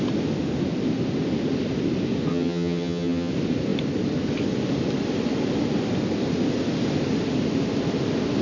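Steady low roar of wind buffeting the microphone, mixed with the wash of sea surf.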